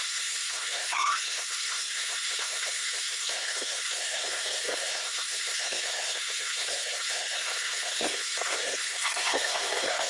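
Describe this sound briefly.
Short, high, squeaky cries from an animal in small clusters.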